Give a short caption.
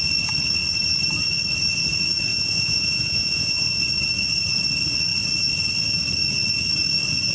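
Insects droning in a steady, unbroken high-pitched whine over a low background rumble.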